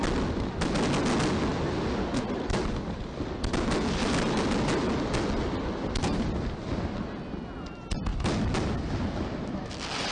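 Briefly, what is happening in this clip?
Fireworks display: aerial shells launching and bursting in a rapid, continuous barrage of loud bangs and booms, one burst running into the next.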